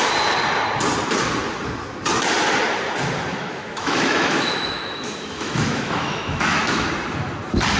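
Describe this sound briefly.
Squash rally.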